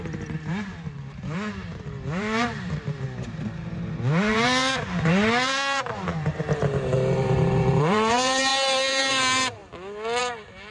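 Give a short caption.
Snowmobile engine revved hard again and again.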